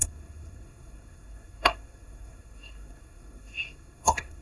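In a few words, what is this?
computer clicks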